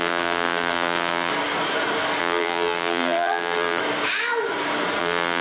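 Handheld hair dryer blowing hair steadily, a continuous rush of air over a low motor hum, with the noise dipping briefly about four and a half seconds in.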